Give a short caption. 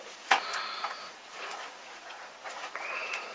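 Chicken wire mesh being bent and folded over by hand: faint, irregular rattles, scrapes and clicks of the wire, with a few sharper ticks now and then.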